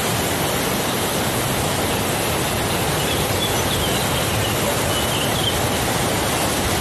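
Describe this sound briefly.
Summer meadow ambience: a light breeze giving a steady, even hiss, with a few faint high chirps now and then.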